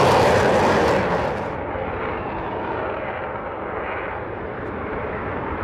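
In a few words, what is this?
jet engine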